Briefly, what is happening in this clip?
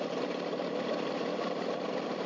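Sport motorcycle engines idling steadily.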